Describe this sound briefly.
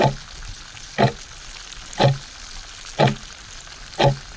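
Whole chicken deep-frying in a wok of hot oil, a steady sizzling hiss.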